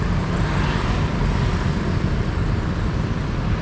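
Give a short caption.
A steady low vehicle rumble with no sudden events.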